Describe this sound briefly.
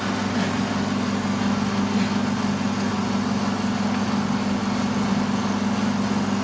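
Steady, loud machine-like noise: a constant deep hum over an even hiss.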